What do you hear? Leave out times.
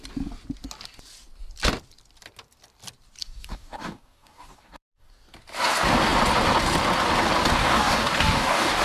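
Infiniti G coupe's V6 engine running under light throttle as the lowered car is eased slowly out of a driveway, its pitch rising and falling.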